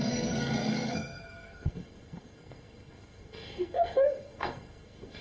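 An electric bell rings once for just over a second, then a click; near the end a person's voice makes a few short sliding sounds, louder than the bell, followed by a sharp click.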